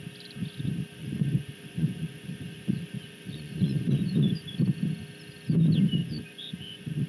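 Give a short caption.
Wind buffeting an outdoor microphone: irregular low rumbling thumps that come and go.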